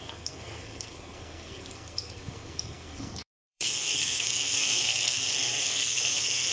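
Flour-coated chicken pieces deep-frying in hot oil in a pan. At first there are faint crackles over a low hum; after a brief break about three and a half seconds in comes a loud, steady sizzling hiss of the oil bubbling around the chicken.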